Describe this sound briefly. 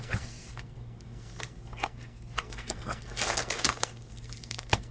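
Plastic wrapping and foil trading-card packs crinkling in the hands, with irregular rustles and small clicks, as a hobby box of baseball cards is opened and its packs handled.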